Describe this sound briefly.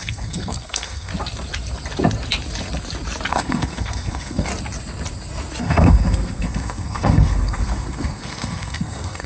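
Puppies suckling at their mother and eating from a bowl: scattered small wet smacking and lapping clicks.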